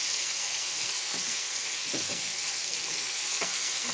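Sliced eggplant, pork and mushrooms sizzling steadily in a hot frying pan, with a wooden spatula stirring them and scraping the pan a few times.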